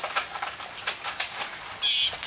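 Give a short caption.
A dog eating from a plastic bowl: irregular sharp clicks and crunches as it chews and its muzzle knocks the bowl.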